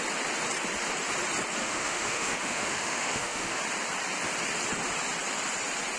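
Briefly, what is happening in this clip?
Water rushing over rock in a small waterfall close by, a loud steady roar of noise.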